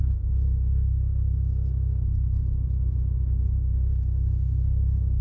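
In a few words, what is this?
car engine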